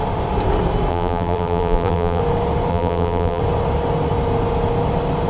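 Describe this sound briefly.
Track skid steer running and driving, heard from inside its cab: a steady engine rumble with a constant whine over it.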